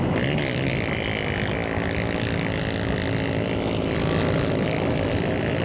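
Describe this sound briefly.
Motorcycle engine running steadily at cruising speed, around 85–100 km/h, under heavy wind rush over the microphone.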